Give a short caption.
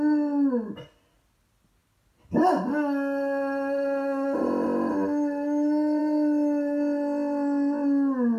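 A dog howling: several long, drawn-out howls, each trailing off in a falling waver, with short pauses between them.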